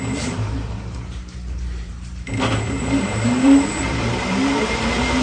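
A large 3D-printed electric ducted fan engine spinning up about two seconds in, after a low hum: a rush of air with whining tones that climb in pitch and get louder.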